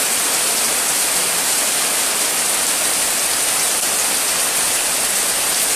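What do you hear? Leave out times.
Heavy rain pouring steadily: an even, unbroken hiss of rain beating on a wet road and corrugated roofs.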